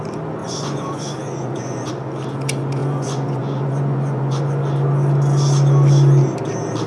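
Small scratchy ticks and scrapes of metal threads as the bottom cap and locking ring of a Caravela clone mechanical mod are turned in the fingers. Under them runs a low steady hum that cuts off suddenly about six seconds in.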